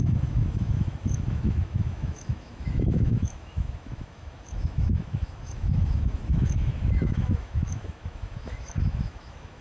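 Wind rumbling on the microphone in uneven gusts, with a faint insect making short high chirps roughly once a second.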